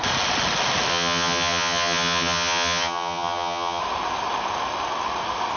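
A small screw spinning in a drill press chuck with a flat file held against its head: a loud, even rasping hiss that cuts off abruptly about three seconds in. A quieter steady hiss of sandpaper on the turning part and the running drill follows.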